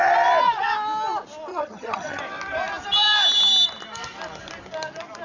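Players shouting loudly on a football pitch, one long drawn-out yell at the start, then a short blast of the referee's whistle about three seconds in.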